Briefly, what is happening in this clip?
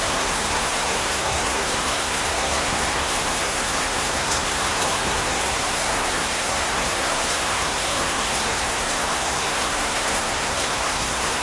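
Steady rain falling on grass: an even hiss, with a couple of sharper single drop hits.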